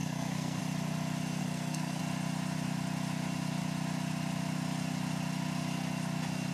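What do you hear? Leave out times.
Small gasoline engine driving the hydraulic pump of a home-built log splitter, running steadily.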